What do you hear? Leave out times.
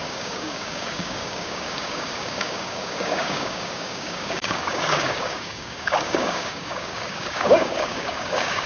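Steady rushing of a shallow stream.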